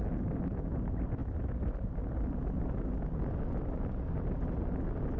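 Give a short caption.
Steady wind rush buffeting a bicycle-mounted action camera's microphone while riding at race speed.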